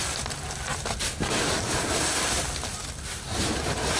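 Hands digging through dry hay packed into a cardboard hay-box cooker: a steady rustling and crackling with scattered small clicks.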